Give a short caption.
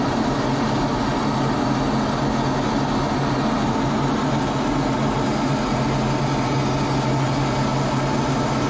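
Steady engine and rushing-air noise of an aircraft in flight, heard from inside its cockpit: an unchanging drone with a constant low hum.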